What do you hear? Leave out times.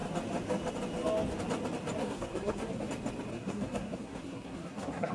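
Train running along the track, heard from the driver's cab: a steady running noise with wheel clicks over the rails scattered through it.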